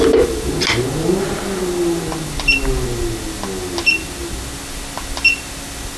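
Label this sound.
scooter motor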